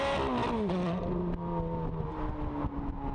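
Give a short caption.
Sports car engine heard close to its exhaust, accelerating hard through the gears: the pitch climbs steadily and drops sharply at three upshifts.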